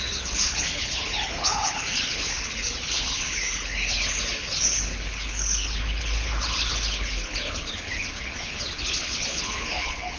Binaural recording of evening birds at Colonia San Juan XXIII.
Recorded with Soundman OKM on Zoom H2n